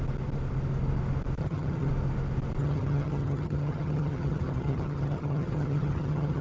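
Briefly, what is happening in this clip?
Kenworth road-train truck running steadily at cruising speed: a constant low engine drone with road noise.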